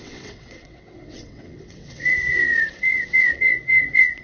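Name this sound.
whistle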